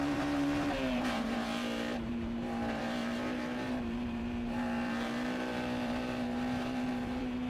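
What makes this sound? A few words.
car engine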